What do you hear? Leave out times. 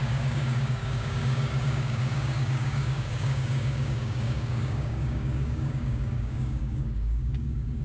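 Supercharged 4.6-litre V8 of a 2003 Ford Mustang Mach 1 running with a steady low note.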